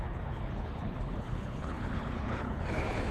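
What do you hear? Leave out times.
Yamaha R15 V3's single-cylinder engine running as the motorcycle moves at walking pace, through its still-unmodified exhaust, mixed with street traffic noise.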